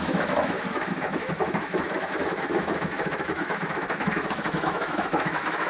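Concrete mixer truck running while wet concrete slides down its long extended chute and falls into a deep drilled foundation shaft: a loud, steady mechanical noise.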